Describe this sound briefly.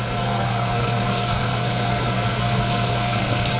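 Steady background hum with a constant tone, of the kind a fan or air conditioner makes.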